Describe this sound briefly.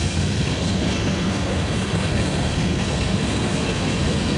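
BNSF freight locomotive air horn sounding three blasts over the low rumble of the diesels.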